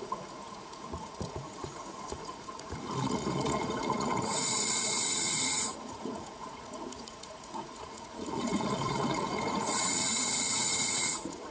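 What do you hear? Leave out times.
Scuba diver breathing through a regulator underwater.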